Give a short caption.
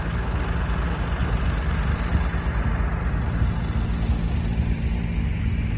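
Engine idling steadily.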